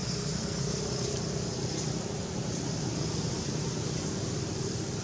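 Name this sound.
engine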